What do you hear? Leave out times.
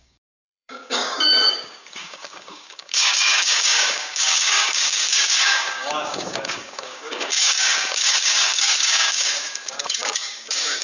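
APS Shark gel blaster pistol firing in quick runs of shots, with the clatter of its mechanism and gels hitting metal targets.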